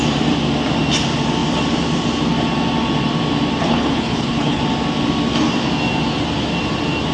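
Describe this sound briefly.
An XHD 1500mm cast stretch film machine running: a loud, steady mechanical drone with several held hums.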